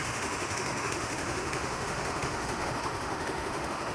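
A motor or engine running steadily with a rapid, even beat.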